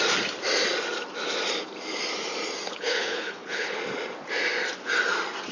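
A climber breathing hard and fast, a string of loud breaths less than a second apart, each a puff of air with a short gap between.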